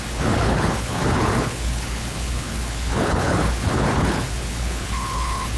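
Hiss and a steady low hum from an old soundtrack's background noise, the hiss swelling and fading. About five seconds in, a short steady beep sounds for about half a second.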